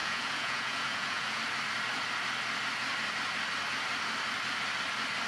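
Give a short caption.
2016 BMW S1000RR's inline-four engine idling steadily.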